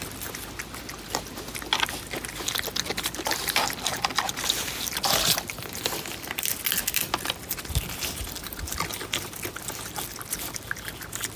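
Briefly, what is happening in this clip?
Raccoons eating.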